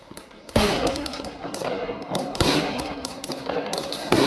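Fireworks going off: three loud bangs, each followed by a trailing crackle, with scattered sharp pops in between.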